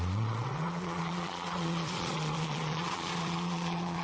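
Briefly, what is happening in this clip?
Ford car's engine revving hard while its tires spin on loose dirt.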